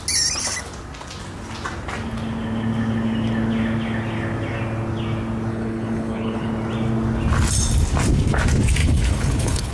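Footsteps crunching over rubble and loose debris on a concrete floor, loud and irregular, starting near the end. Before them a steady low drone hums in the background for several seconds.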